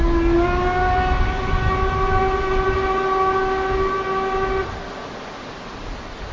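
Steam locomotive whistle giving one long blast of about five seconds, a chord of several tones that fills out after about a second, over a low rumble.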